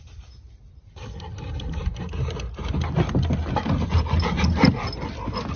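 Wood rubbing and scraping with many small knocks: a dog carrying a long stick across a wooden boardwalk. It starts suddenly about half a second in and grows somewhat louder.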